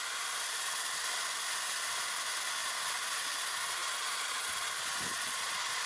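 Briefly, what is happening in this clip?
Electric drill running a wire wheel against the rusty steel blade of an engine cooling fan, scrubbing off rust.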